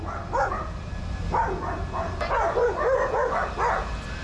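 Dogs barking and yipping, many short barks in quick succession, overlapping one another.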